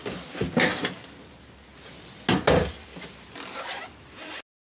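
Knocks and clacks of doors being handled: a frosted-glass shower door and a wooden closet door. The loudest is a sharp double clack about two and a half seconds in, and the sound drops out completely near the end.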